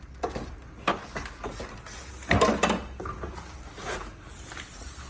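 Unpacking noises: plastic wrapping rustling and parts knocking against a cardboard box as juicer components are lifted out, with the loudest knock a little past the middle.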